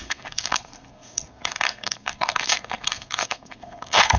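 Foil trading-card pack wrapper crinkling as it is picked up and handled, in short irregular crackles, with louder crinkling about four seconds in as it is worked open.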